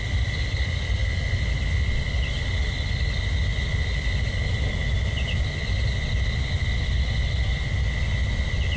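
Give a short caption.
Insects.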